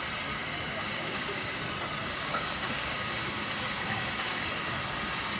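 Steam locomotive running slowly into a station: a steady rumble and hiss without distinct chuffs, with faint voices from people on the platform.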